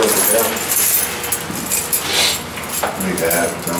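Indistinct voices talking in short snatches, with light metallic jingling and clinks throughout.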